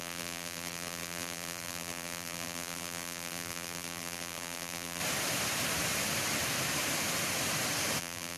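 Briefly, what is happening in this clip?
Small waterfall splashing into its plunge pool: a steady rush of falling water.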